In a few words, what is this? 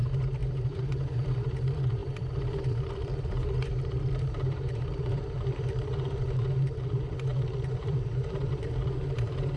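wind noise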